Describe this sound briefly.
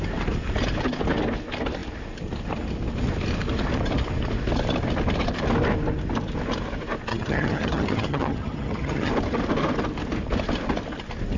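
Trek Slash full-suspension mountain bike riding fast down dirt forest singletrack: knobbly Bontrager Kryptotal tyres rolling and scrabbling over loose dirt, with constant rattling and knocks from the chain and frame over bumps. A heavy low rumble of wind buffets the microphone throughout.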